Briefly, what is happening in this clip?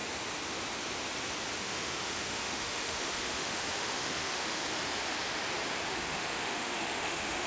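Water pouring over Bloede Dam's spillway: a steady, loud rush.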